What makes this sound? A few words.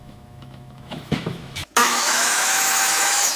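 miter saw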